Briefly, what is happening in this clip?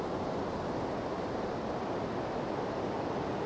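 Gentle ocean waves.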